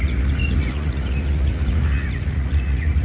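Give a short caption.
Scattered short, high bird calls over a steady low rumble.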